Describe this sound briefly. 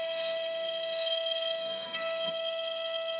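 CNC-4040 milling machine's spindle, run at 330 Hz with a 6 mm two-flute end mill, face-milling an aluminium plate: a steady, high-pitched whine with overtones.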